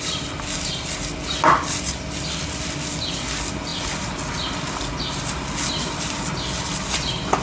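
Spoon stirring and scraping a crumbly cooked lentil and bulgur mixture in a stainless-steel tray: faint, scattered scratchy strokes. There is one sharp knock about one and a half seconds in and a lighter tick near the end.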